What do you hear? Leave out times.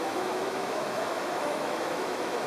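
Steady background hiss of an indoor hall.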